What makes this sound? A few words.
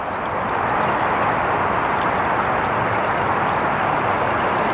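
rushing noise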